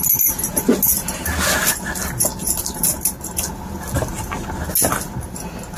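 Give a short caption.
Irregular small clicks and taps of a kitchen knife cutting tomato against a plate and of steel bowls being handled.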